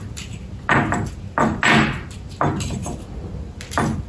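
Irregular sharp metallic clicks and clinks, about six in four seconds, as a tag of stainless steel trace wire is wound by hand around a screwdriver shaft.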